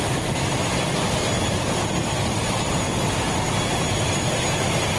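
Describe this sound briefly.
A parked ATR 72-500 turboprop's engine running steadily at the stand: a loud, even rush with a thin, high, constant whine above it.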